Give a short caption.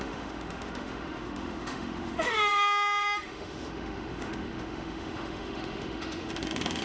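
Chainsaws running, with revs rising and falling. A single air-horn blast.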